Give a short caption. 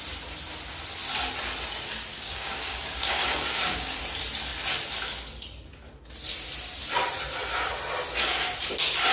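Water spraying from a handheld shower sprayer onto the plastic dust bin and filter grille of an Electrolux vacuum cleaner, splashing as it rinses them.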